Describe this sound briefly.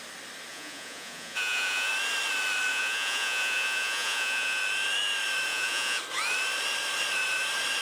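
WELDY booster EX2/EX3 hand extrusion welder running: its hot-air blower hisses steadily throughout.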